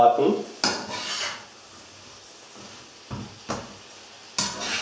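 A spatula scraping and knocking against a frying pan as turkey strips and chopped vegetables are stirred while they fry: a few separate strokes, the longest about a second in and near the end.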